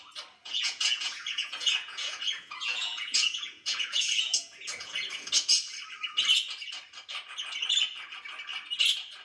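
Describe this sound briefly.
Several budgerigars warbling and chattering in a continuous, busy stream of rapid short calls.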